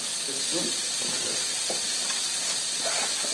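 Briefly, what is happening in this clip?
Steady hiss of pressurised air escaping from an experimental Professional Instruments 4R air bearing with carbon sleeves.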